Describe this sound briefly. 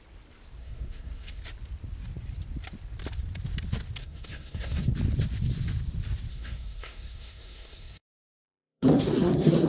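Horses moving about and feeding close to the microphone: hoof steps on wet snow and mud, scattered sharp clicks, and uneven low swells of sound.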